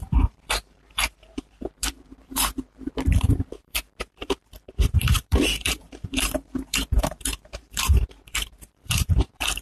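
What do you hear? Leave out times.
Close-miked chewing and mouth sounds of a person eating rice with fried onion pakora by hand: an irregular run of wet smacks and small crunches.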